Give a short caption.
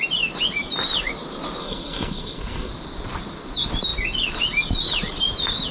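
Birds calling with many short, quick chirps and whistles over a steady high background hiss, with light footsteps on a dirt track.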